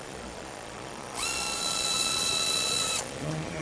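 Electric motor on a robot's end-of-arm tool tightening a SpeedLoc workholding clamp: a steady whine that rises briefly as it starts, holds one pitch for about two seconds and cuts off suddenly.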